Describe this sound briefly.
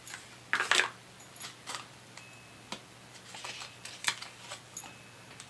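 Tarot cards being handled: scattered soft clicks and rustles of card stock.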